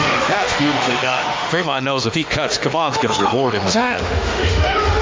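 Broadcast game sound from a basketball arena, played back at low level: a commentator speaking over crowd noise, with a basketball bouncing on the court.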